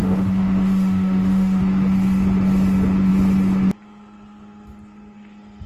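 Small motorboat's motor running steadily and loudly, a constant hum over rushing noise, while under way. About three and a half seconds in it cuts off abruptly to a much quieter, faint background.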